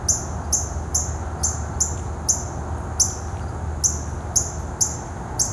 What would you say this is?
Soundscapes > Nature
Bird Chirps
I don't know what kind of bird this is, but it's outside my Ann Arbor apartment.